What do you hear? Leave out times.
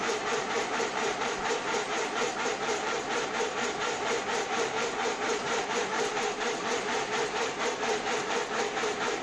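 Fully automatic agarbatti (incense stick) making machine running.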